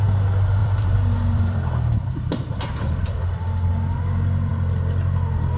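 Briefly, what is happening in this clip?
Case Super K backhoe loader's diesel engine running steadily under working load.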